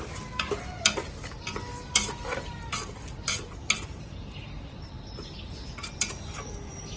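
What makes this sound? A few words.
poultry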